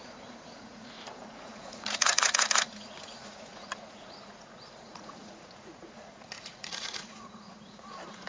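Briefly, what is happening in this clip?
Camera shutter firing in rapid continuous bursts.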